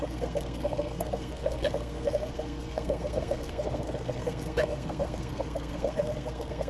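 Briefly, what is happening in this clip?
Fish tank water bubbling and trickling steadily, with dense small pops, over a low steady hum and a faint constant tone.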